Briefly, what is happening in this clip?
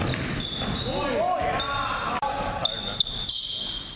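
Game sound of an indoor basketball game: the ball bouncing on the hardwood floor and players' voices, shouts and calls echoing in the gymnasium.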